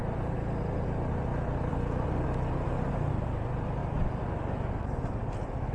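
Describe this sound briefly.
Yamaha FZ25's single-cylinder engine running steadily at cruising speed, heard through wind rush on a bike-mounted camera's microphone.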